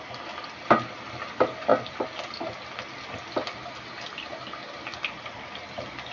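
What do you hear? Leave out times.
Red onions frying in a sufuria with a steady sizzle, with scattered knocks and clinks of a spoon stirring against the pot.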